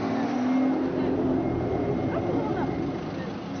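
Aston Martin Vantage's engine running as the car pulls away in city traffic: a low steady note that climbs slightly over the first second or so, then fades. Street voices and traffic noise continue around it, with a brief sharp knock near the end.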